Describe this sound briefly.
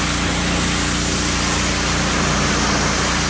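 Pressure washer running steadily, its motor humming under the hiss of the high-pressure jet spraying onto the pickup's painted steel hood.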